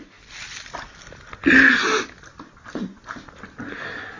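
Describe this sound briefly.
A dog's breathing noises.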